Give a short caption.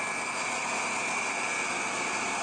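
Bridgeport Powerpath 15 CNC lathe spindle running free with no cut.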